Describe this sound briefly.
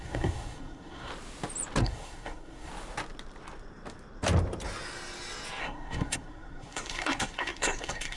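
The trunk of an old Ford car being opened and handled: a series of knocks and clicks.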